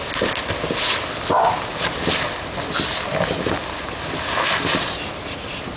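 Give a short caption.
A pug and a person moving in snow: scattered short crunches and scuffs.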